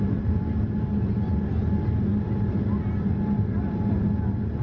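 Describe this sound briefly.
Steady roar of engines and rushing air heard inside the cabin of a Boeing 787-8 Dreamliner on its descent to land, with a faint thin tone that comes and goes above it.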